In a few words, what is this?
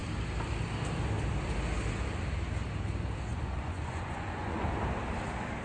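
traffic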